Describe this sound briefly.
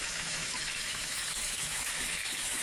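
Beef burger patties frying in hot oil on an iron tawa.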